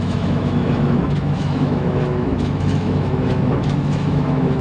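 1989 TMZ E 106 automatic flatbed die-cutting machine running, with a steady low hum and repeated sharp clacks as it cycles.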